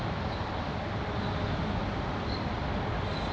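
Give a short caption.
Diesel locomotive running with a steady low rumble, with short high chirps now and then.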